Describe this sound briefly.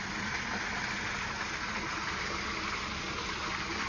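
Water pouring from a stone ledge into a shallow pool, a steady rushing splash.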